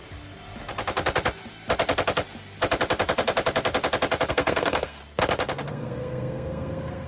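Belt-fed machine gun on a vehicle turret mount firing blanks through a blank-firing adapter: one sharp shot, then four bursts of rapid fire, the longest about two seconds, the last one short.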